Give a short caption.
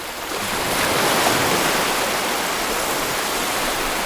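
Heavy Atlantic surf breaking on a rocky shore.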